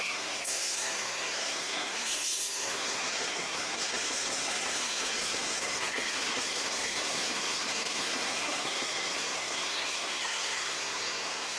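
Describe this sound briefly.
Union Pacific double-stack intermodal freight cars rolling past close by: a steady rumble and clatter of steel wheels on rail, with brief thin high squeals from the wheels.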